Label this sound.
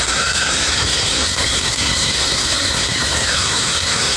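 firecracker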